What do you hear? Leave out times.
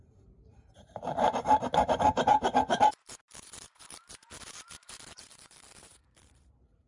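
A hand hammer strikes a copper pot's bottom on a metal stake to level it.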